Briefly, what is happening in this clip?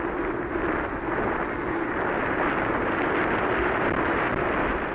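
Wind rushing over the microphone of a moving bicycle.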